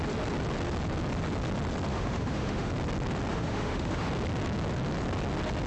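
Loud, steady rushing and rumbling noise with no clear words, the audio overloaded at full level.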